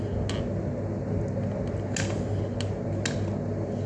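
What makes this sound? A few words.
glue gun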